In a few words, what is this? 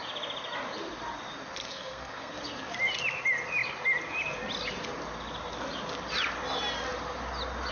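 chicken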